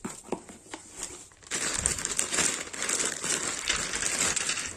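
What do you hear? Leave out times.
Cardboard parcel being unpacked by hand: a box cutter slitting the packing tape and the cardboard flaps being pulled open, with scattered knocks and scrapes.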